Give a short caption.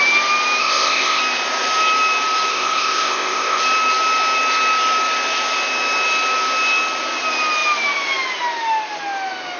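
Leaf blower spinning up.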